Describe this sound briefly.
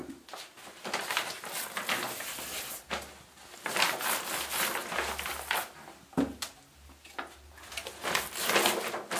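Paint roller rolling glue over the back of a stiff sheet of wallpaper, in irregular swishing strokes, with the heavy paper rustling and crinkling as it is handled and folded, and a few light knocks.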